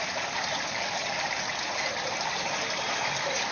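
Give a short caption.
Steady running and splashing of a small garden water feature, water falling down a ledge into a pond.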